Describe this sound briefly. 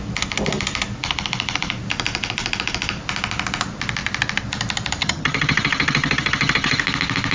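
Typing on an ai03 Vega gasket-mounted mechanical keyboard with lubed and filmed Gazzew Boba U4t tactile switches, a full aluminium plate and CRP R4 keycaps. The keystrokes come in quick runs with short pauses.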